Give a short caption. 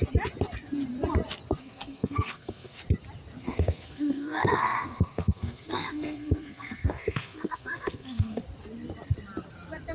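Outdoor ambience on an open grass field: a steady high-pitched hum throughout.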